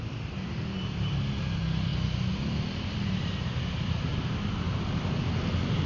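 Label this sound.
road traffic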